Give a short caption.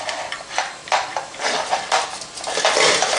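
A ferret knocks and pushes a plastic pet water bottle with a metal sipper tube along a wooden floor while drinking from it, making several bursts of clattering and scraping. Between the bursts comes a run of quick clicks.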